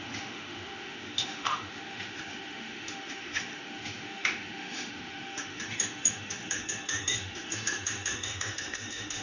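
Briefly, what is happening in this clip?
A fork beating a raw egg on a ceramic plate.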